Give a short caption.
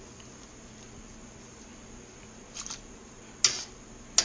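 A wire hand strainer clinking against a pot of boiling water while blanched green beans are scooped out: a few sharp clicks come in three short clusters over a steady low background.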